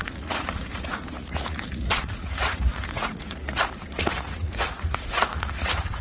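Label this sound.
footsteps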